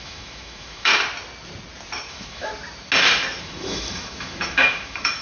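A glass bowl is set down on a stone countertop with sharp knocks, the loudest about three seconds in. A few light clinks of a metal spoon against the glass follow near the end.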